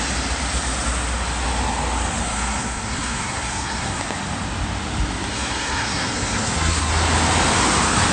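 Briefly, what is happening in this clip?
Steady hiss of falling rain.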